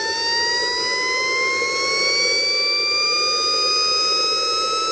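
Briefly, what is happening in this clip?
Home-built 66 mm model jet turbine starting from rest: after a click, a whine starts low and rises steadily.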